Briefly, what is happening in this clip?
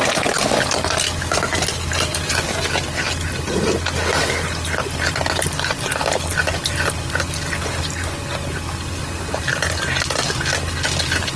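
Raccoons eating, a scatter of small crunching and chewing clicks with a few louder rustling bursts.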